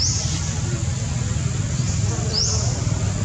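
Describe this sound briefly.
Forest insects: a steady high-pitched insect drone.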